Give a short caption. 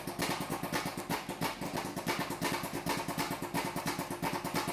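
Ford Focus TC2000 race car's two-litre four-cylinder engine idling steadily in the pits, with a fast, even pulse from the exhaust.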